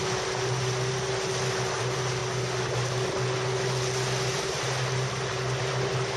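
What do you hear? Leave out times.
Motorboat engine running steadily under way, with wind and water noise.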